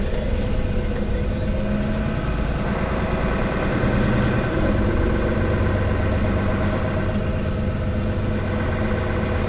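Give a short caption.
Mercedes-Benz Citaro Facelift city bus engine running, its pitch and load shifting several times as the bus pulls away and slows, with a few sharp knocks.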